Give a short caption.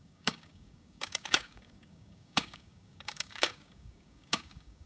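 Nerf Maverick spring-powered dart blaster being primed and fired shot after shot.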